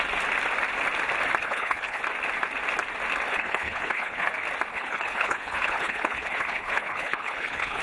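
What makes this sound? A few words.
audience applause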